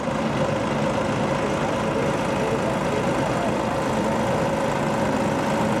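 Large diesel engine idling steadily, with a steady high whine over its running.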